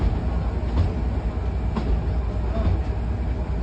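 Wooden passenger carriage of a vintage tourist train running along the track: a steady low rumble from the wheels and running gear, with a light clack about once a second as the wheels cross rail joints.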